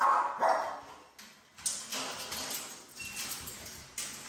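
A dog barks twice, loud, in the first second. From about two seconds in comes quieter scuffling with clicking, like dogs' claws on a hard floor.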